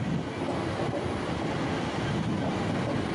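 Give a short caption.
Nordwestbahn Regio-S-Bahn class 440 electric multiple unit pulling out past the platform.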